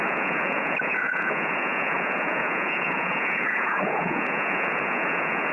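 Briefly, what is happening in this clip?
Shortwave receiver static on upper sideband from an RTL-SDR v3 being tuned across the 20-metre amateur band: a steady hiss with no station on frequency.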